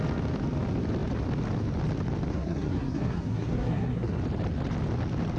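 Steady wind noise on the microphone of a motorcycle riding at road speed, with engine and road noise beneath it.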